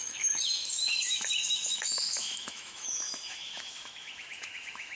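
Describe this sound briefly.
Several wild songbirds singing and calling at once: many short chirps and whistles overlapping, with a few longer buzzy trills.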